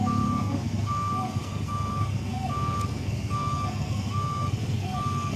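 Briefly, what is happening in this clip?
A truck's reversing alarm beeping.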